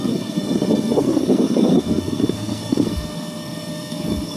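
Wind buffeting the microphone over water lapping and slapping against the side of a small inflatable boat, a loud uneven rushing with gusts.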